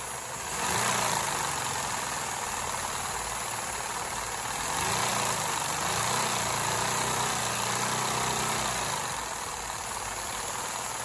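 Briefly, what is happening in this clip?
A four-cylinder Lego vacuum engine in a VR layout, running on suction with a continuous mechanical clatter over the rush of drawn air.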